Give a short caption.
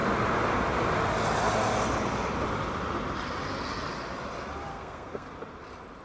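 Road traffic noise.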